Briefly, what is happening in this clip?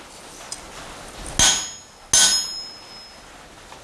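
Hammer blows on a handled hot-cut chisel, cutting a red-hot steel bar all the way through on the anvil's cutting table. A few faint taps come first.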